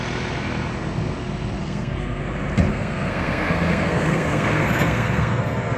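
Heavy trucks passing: steady engine and tyre noise that swells a little past the middle, with one short sharp click about two and a half seconds in.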